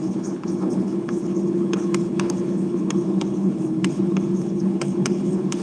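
Chalk writing on a blackboard: a string of short taps and scratching strokes as letters are written. A steady low hum runs underneath the writing.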